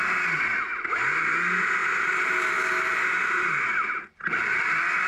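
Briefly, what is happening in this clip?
Stihl chainsaw running at high revs while carving a small log.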